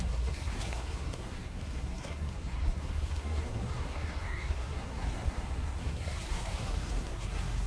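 Steady low rumble of wind on the microphone over the wash of sea water at a rocky shore.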